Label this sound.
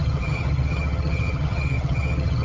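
motorcycle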